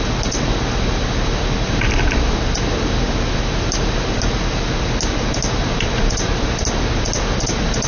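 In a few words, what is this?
computer keyboard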